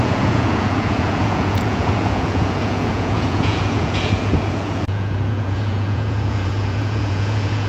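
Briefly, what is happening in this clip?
Steady rumble and noise of a moving vehicle heard from inside it, likely a train.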